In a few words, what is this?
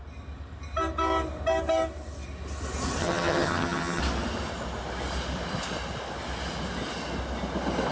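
train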